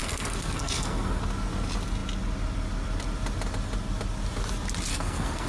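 Low steady rumble inside a car's cabin, with faint scattered clicks and rustles from a handheld phone being moved around.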